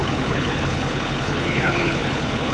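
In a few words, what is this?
truck engine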